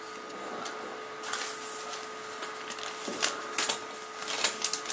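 Paper rustling and crackling as a watch's paper manual and tag are handled, a series of light crackles and taps that pick up about a second in, over a steady hum.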